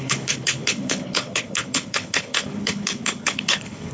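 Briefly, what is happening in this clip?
Steel claw hammer on a vintage Keen Kutter head driving a nail into a wooden board.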